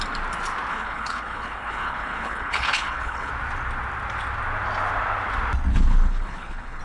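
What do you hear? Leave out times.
Outdoor ambience: a steady hum of road traffic with faint bird chirps and a few light clicks.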